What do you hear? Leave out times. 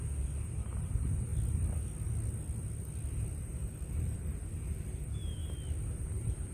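Wind rumbling on the microphone outdoors.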